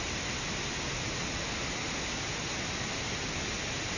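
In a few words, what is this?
pink noise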